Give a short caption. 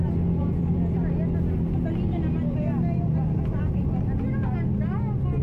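A steady low engine drone from a motor vehicle on the way to the airport, with people's voices talking over it.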